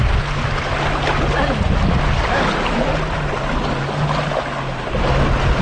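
Wind buffeting the microphone over sea waves washing along the shore, with a steady low hum underneath.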